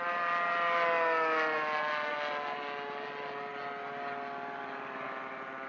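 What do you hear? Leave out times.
Propeller engine of a radio-controlled model airplane flying past.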